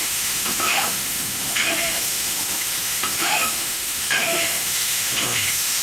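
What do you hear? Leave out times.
Small river fish, chillies and scallions stir-frying in a wok over high heat: a steady loud sizzle.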